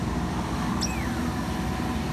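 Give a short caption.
JCB 3DX backhoe loader's diesel engine running steadily as the backhoe digs.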